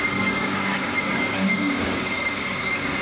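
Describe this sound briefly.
Delapena vertical honing machine running while rough-honing a hydraulic cylinder barrel with 80-grit stones.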